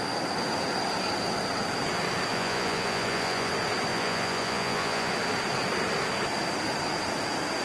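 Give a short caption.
Whitewater rapids rushing over flat rock ledges: a steady, even rush of water, with a thin steady high-pitched tone over it.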